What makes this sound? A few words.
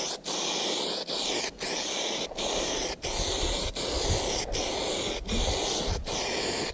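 spray can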